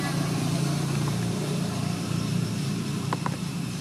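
Low, steady engine hum of a vehicle running off-camera, with two faint short clicks about three and a half seconds in.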